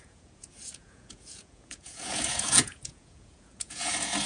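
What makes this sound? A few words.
palette knife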